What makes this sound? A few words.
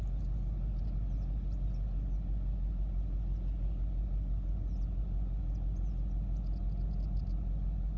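rumble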